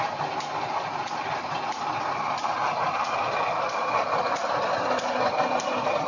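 Automatic electric spot-welding wire mesh machine running: a steady mechanical din with a sharp click repeating evenly about every two-thirds of a second as the welding head cycles.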